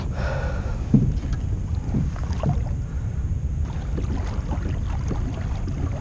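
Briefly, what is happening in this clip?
Scattered knocks and clunks of gear against the hull of a plastic sit-on-top fishing kayak on calm water.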